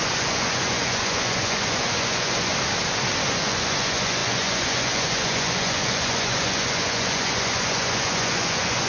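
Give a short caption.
Waterfall cascading over rock: a steady, even rush of falling water.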